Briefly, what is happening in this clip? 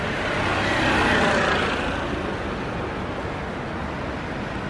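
City street traffic: cars and taxis running and driving by on the road.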